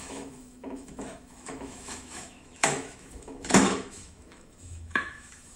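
Pressure cooker lid being twisted loose and lifted off the pot: a few sharp metal clanks and knocks, the loudest about three and a half seconds in, with light handling noise between them.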